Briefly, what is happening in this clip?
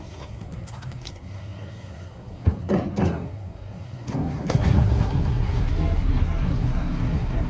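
Land Rover Series III engine on a cold start: a quieter low mechanical sound.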